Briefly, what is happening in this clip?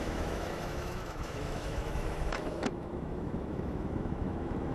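Motorcycle engine pulling away and speeding up.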